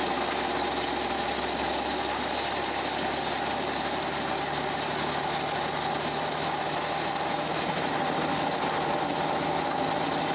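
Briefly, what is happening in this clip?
Mack Econodyne 300 diesel engine of a loaded dump truck pulling steadily, heard from inside the cab.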